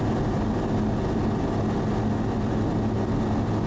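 Sling light aircraft's engine and propeller running steadily at climb power shortly after takeoff, heard inside the cockpit as a constant hum that keeps one pitch.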